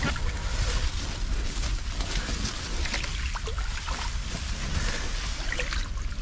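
Water sloshing and trickling as a submerged turtle trap is hauled up out of the river and drains, with a few light knocks or clicks around two and a half seconds in.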